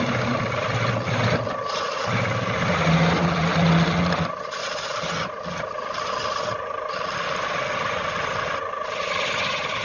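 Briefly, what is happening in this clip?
Wood lathe turning a wooden vase blank while a hand-held turning tool cuts it: a continuous scraping hiss of shavings peeling off over the steady hum of the spinning lathe. The cut breaks off for short moments several times.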